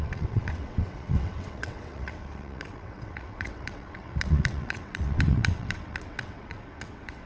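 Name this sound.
scissors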